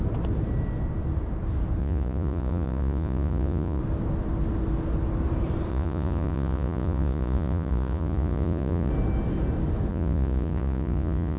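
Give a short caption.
Steady low rumble of a busy railway station interior, with a faint held hum through much of it and scattered light ticks.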